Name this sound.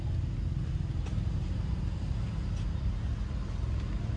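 vehicle engine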